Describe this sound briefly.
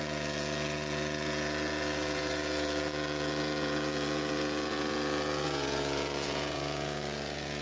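New Holland 3630 tractor's diesel engine running steadily under load as it pulls a trolley piled high with sugarcane through a field.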